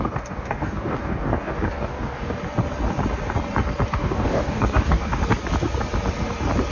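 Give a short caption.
Golf cart driving along a paved road, its running noise mixed with wind buffeting the microphone.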